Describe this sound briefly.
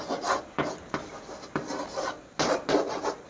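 Writing on a board: a long run of short, irregular scratchy strokes as a sentence is written out, fainter than the teacher's voice.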